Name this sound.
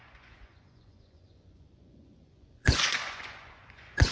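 rifle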